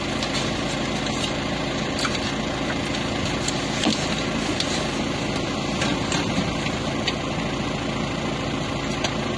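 Car engine idling steadily, heard from inside the stopped car, with one sharp click about halfway through.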